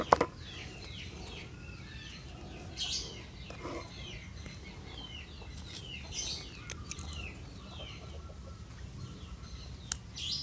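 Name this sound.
birds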